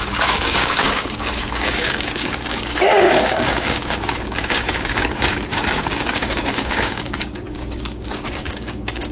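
Clear plastic bag of dry cake mix crinkling as it is handled and shaken out over a stainless steel mixer bowl, in a run of irregular small crackles.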